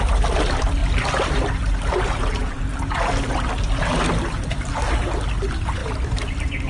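Shallow floodwater sloshing and trickling softly and irregularly.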